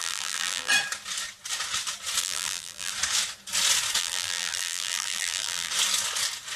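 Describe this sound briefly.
Baking paper crinkling and rustling in irregular crackles as it is folded and rolled around a whole fish to make an oven parcel.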